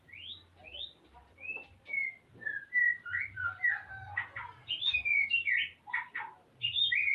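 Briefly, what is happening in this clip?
Male white-rumped shama singing in bouts: quick varied whistles, slurred gliding notes and short harsh notes, with short pauses between phrases.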